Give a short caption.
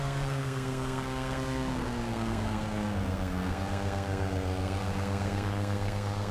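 Paramotor's two-stroke engine running in flight, loud and steady.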